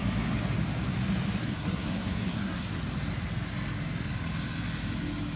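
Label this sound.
vehicle engine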